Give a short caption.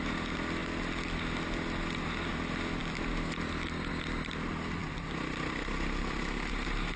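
Honda CRF250X dirt bike's single-cylinder four-stroke engine running under way.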